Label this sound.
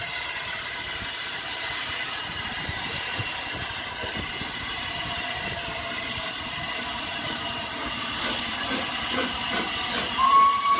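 steam locomotive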